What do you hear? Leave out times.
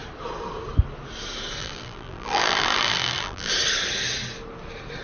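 A man crying without words: four heavy, noisy breaths.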